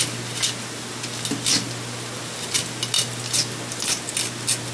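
Kitchen knife scraping between a bluegill's skin and fillet against a cutting board, in a series of short, irregular strokes as the flesh is shaved off the skin.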